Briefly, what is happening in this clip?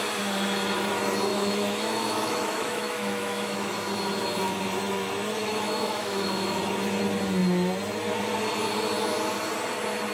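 Bissell PowerForce Helix bagless upright vacuum with its 10-amp motor running steadily while pushed back and forth over thick shag carpet.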